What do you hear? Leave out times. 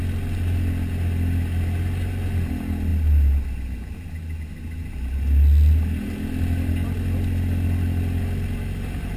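A 4WD's engine running at low speed over a dirt track, a steady low rumble with a little clatter, heard from a camera mounted on the bonnet.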